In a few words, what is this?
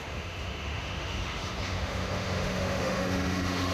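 car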